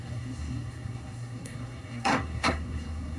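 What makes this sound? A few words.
computer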